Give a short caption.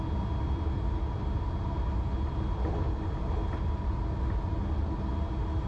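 DB class 442 (Bombardier Talent 2) electric multiple unit running at steady speed, heard from the driver's cab. There is a constant low rumble of the train on the rails, with a few steady whining tones held level, and a couple of faint ticks.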